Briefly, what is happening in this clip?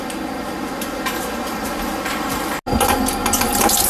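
Water running from a washbasin tap and splashing over hands during face washing, coming in spells.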